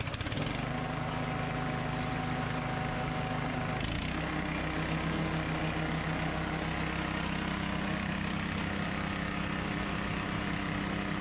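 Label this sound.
grass chopper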